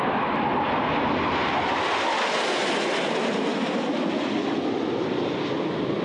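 Jet engine roar from a formation of Sukhoi Su-27 fighters flying past: a steady, dense rush of noise that brightens and swells about two and a half seconds in, then eases back.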